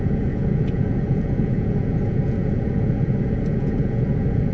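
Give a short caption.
Vehicle engine idling steadily, heard from inside the cab.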